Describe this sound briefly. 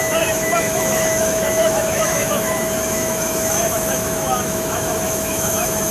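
Steady turbine whine of a parked airliner, a constant high tone over a wide roar, with scattered crowd chatter in the background.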